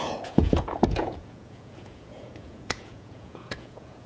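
A quick cluster of knocks and taps as instant noodle cups are set down on a table, followed by two single sharp clicks later on.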